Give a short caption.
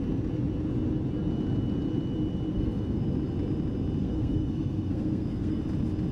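Boeing 737-300's CFM56 turbofan engines at takeoff thrust, heard from inside the cabin during the takeoff roll.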